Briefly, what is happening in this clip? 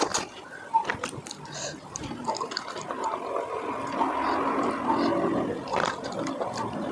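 Wet slurping and sucking as cooked golden apple snails are sucked from their shells and chewed.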